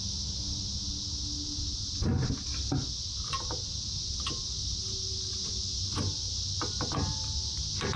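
Cicadas droning steadily and high-pitched throughout. Over it come scattered light metallic clicks and taps as drum-brake shoes and springs are handled, the last few near the end ringing briefly.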